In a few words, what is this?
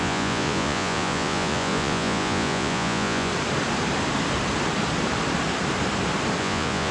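waterfall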